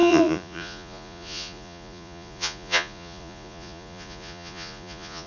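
A drawn-out spoken word trails off, then two short sharp clicks about a third of a second apart, followed by faint light ticking: small handling noises of the figure's parts and cloth being worked by hand at the table.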